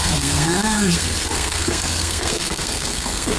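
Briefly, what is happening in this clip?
Chopped garlic sizzling in hot oil in a nonstick frying pan as it is sautéed toward light brown, stirred with a silicone spatula that gives scattered light knocks against the pan.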